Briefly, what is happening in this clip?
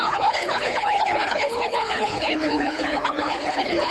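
A woman speaking Telugu in a tearful, breaking voice, close to the microphones.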